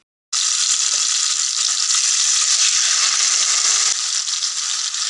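Marinated chicken legs sizzling as they fry in hot oil in a frying pan. The sizzle starts abruptly about half a second in and eases slightly about four seconds in.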